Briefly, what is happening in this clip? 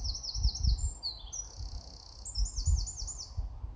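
Small woodland songbirds singing a busy run of high, rapid trills and twittering phrases.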